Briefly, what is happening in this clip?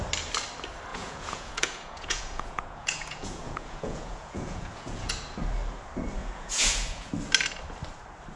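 Irregular knocks, clicks and scuffs of someone picking up and handling an old pistol and walking over bare wooden floorboards.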